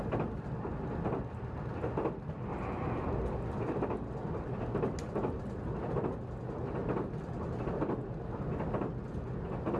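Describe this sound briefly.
Cabin running noise of a JR Kyushu 783 series electric train at speed: a steady low rumble with frequent irregular knocks.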